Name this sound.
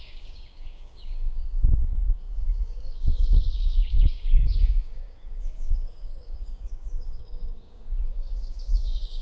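bird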